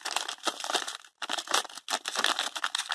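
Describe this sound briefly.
Thin plastic bag crinkling and crackling continuously as it is squeezed and shaken to tip brown sugar into a bowl, with a few brief pauses.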